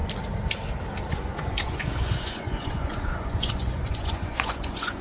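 Several people biting and chewing firm mango slices dipped in salt and chili, heard as a scatter of short, crisp clicks.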